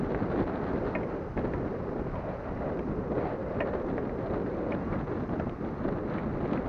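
Wind buffeting the microphone: a steady, low rushing noise with no let-up.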